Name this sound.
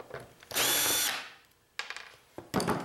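cordless drill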